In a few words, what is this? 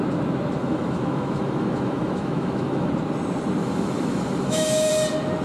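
electric locomotive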